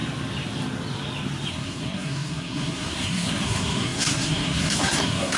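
Rural outdoor background of birds calling, with a few short sharp sounds in the second half.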